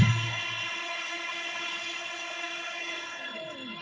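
A last deep hand-drum stroke, then a male Birha singer holds one long sung note, which sags and falls away in pitch near the end.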